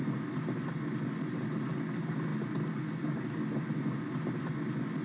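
Steady low rushing noise of the simulated fill valve pouring water into the tank in Factory I/O, unchanging while the tank fills.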